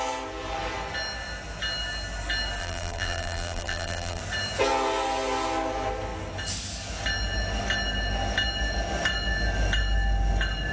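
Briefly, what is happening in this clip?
Union Pacific diesel locomotive's air horn sounding four blasts for a grade crossing, the first two long and the last two shorter, while the crossing bell rings steadily. The locomotive passes close by with a deep engine rumble. The passenger cars follow, rolling past.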